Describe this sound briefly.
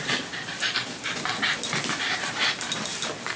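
Jack Russell terrier play-growling while tugging and leaping at a tug toy.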